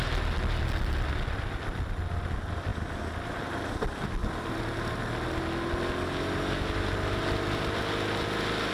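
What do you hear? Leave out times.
Motorcycle riding at road speed: a steady, heavy rush of wind on the microphone over the engine.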